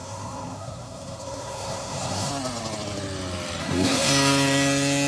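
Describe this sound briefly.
Small youth dirt bike's engine buzzing as it approaches, revs wavering up and down.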